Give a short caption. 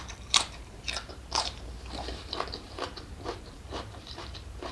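Close-miked biting and chewing of crunchy raw vegetables, a run of sharp wet crunches throughout.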